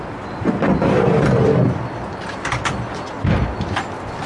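Folded kayak trolley being pulled out through a kayak's round hatch: a scraping rustle about a second in, then a few clicks and a thump as its plastic wheels and frame knock against the hatch rim and hull.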